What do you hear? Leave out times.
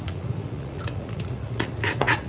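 Knife cutting and scraping through a sea bass on a plastic cutting board as the fish is butterflied.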